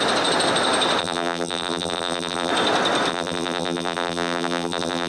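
Rapid mechanical hammering, a fast high-pitched rattle that stops briefly about one and a half seconds in, resumes, then tails off near the end with one short final burst, over a steady rushing background.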